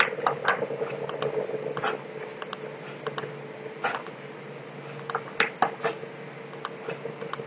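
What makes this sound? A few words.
computer mouse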